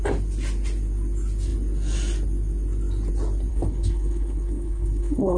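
Steady electrical mains hum, with a few faint soft clicks in the first second.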